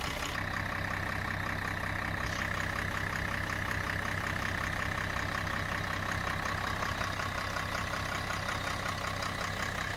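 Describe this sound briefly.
1991 Chevy Kodiak dump truck engine idling steadily.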